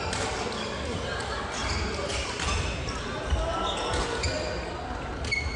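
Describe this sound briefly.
Badminton play in a large reverberant sports hall: sharp racket-on-shuttlecock hits and thuds of footsteps on the wooden court, scattered through.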